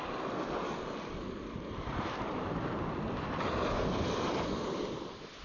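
Small ocean waves breaking and washing up the shore, one swelling louder about two-thirds of the way through and then easing off, with wind buffeting the microphone throughout.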